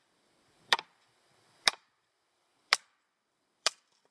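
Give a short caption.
Hatchet splitting kindling on a log chopping block.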